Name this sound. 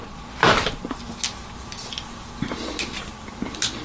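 cough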